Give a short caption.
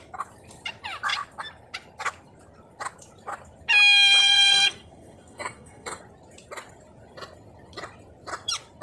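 Blue-naped and racket-tailed parrots calling.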